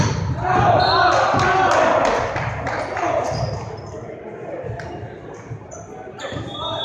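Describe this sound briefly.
Indoor volleyball play on a hardwood gym floor: the ball is struck and bounces again and again, sharp slaps and thuds with players' shouts and calls between them, all echoing in the large hall.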